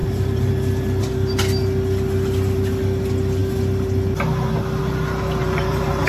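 Electric meat mincer's motor running with a steady hum and whine. About four seconds in there is a click, after which the machine's sound gets busier as it works.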